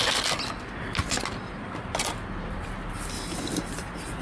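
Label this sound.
model car handling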